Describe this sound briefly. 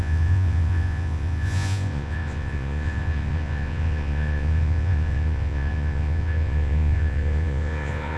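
Metrolink commuter train departing the platform, its engine running with a steady low rumble.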